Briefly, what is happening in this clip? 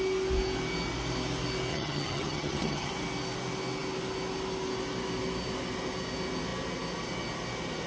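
iRobot Roomba s9 robot vacuum running on its high power setting over thick, high-pile carpet.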